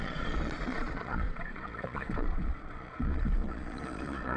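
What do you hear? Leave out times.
Underwater sound of a scuba diver breathing through a regulator.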